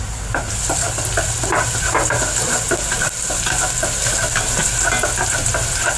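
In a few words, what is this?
frying garlic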